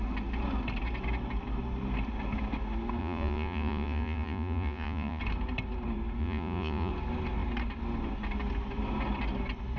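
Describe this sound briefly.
Side-by-side UTV engine running under way, its pitch rising and falling with the throttle, with scattered knocks from the rough trail.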